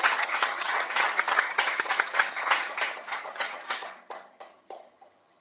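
Audience clapping, the claps thinning out and dying away about five seconds in.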